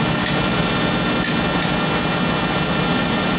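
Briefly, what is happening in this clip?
Steady electrical mains hum and buzz.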